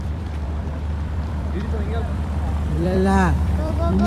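Voices over a steady low drone, with short spoken or called phrases about two seconds in and again near the end.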